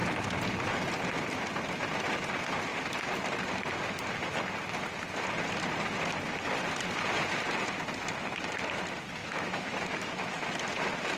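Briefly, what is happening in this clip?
Heavy thunderstorm rain pouring down steadily.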